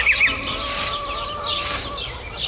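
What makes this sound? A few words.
rooster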